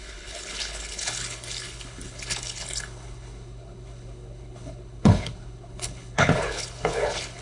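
Chicken broth pouring from a cup into a pan of sausage and rice for about three seconds, a soft splashing hiss. Two sharp knocks follow about a second apart, the loudest sounds, as the stirring begins.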